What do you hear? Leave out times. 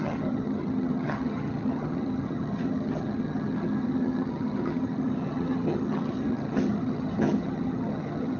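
London Underground S7 Stock train running, heard from inside the carriage: a steady low hum and rumble with occasional short clicks and knocks from the running gear.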